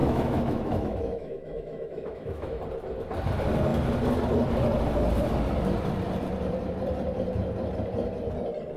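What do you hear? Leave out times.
Radio-controlled giant 3D-printed LEGO bulldozer being driven.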